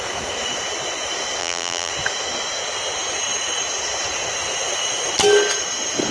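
A single air-rifle shot about five seconds in: one sharp crack, over a faint steady drone of forest insects.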